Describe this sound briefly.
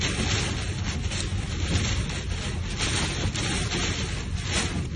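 Heavy storm rain and gusting wind beating on a moving car, heard from inside the cabin as a steady rushing noise with a low rumble underneath.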